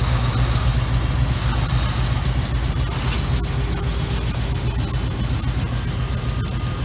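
Diesel locomotive engine running at low throttle as the locomotive creeps past pulling a loaded side-dump car: a steady low rumble.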